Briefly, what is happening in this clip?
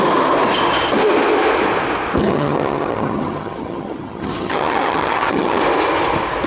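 Tennis on a clay court: dull thuds of racket strikes and ball bounces over a loud rushing noise that starts and stops abruptly several times.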